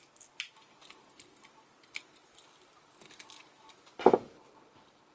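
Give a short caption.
Flathead screwdriver prying at the clear plastic light guide of a Philips dimmable LED bulb: scattered small clicks and scrapes of metal on plastic.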